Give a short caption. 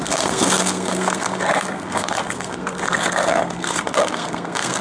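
Clear cellophane shrink wrap being torn off and crinkled by hand, with scraping and tapping as a cardboard trading-card box is opened.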